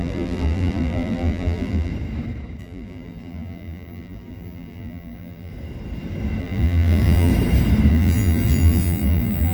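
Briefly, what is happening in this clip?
A CBH grain train passing.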